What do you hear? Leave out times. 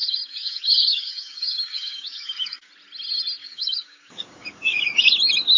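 Lesser whistling ducks calling: shrill, repeated whistled notes.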